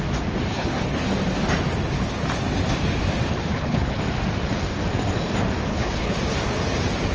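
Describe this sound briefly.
Covered hopper cars of a loaded grain train rolling by with a steady rumble, their wheels clicking over rail joints at a regular beat.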